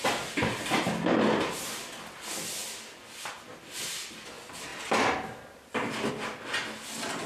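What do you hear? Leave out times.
Black sheet-steel stove pipe sections being fitted together and handled into place: irregular metal scraping, sliding and knocking.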